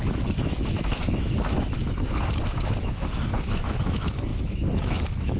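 Wind buffeting the microphone of a camera riding down a downhill mountain bike track, with a steady rumble and many quick rattles and knocks from the bike over rough ground.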